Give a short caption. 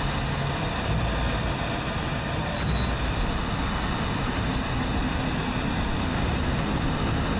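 Engine noise on an airfield apron: the diesel of an M142 HIMARS rocket launcher running.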